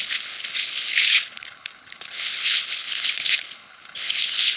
Sound effects > Natural elements and explosions
Grass and leaves rustling
Rustling in autumn leaves and grass. Recorded with a Rode NTG-3.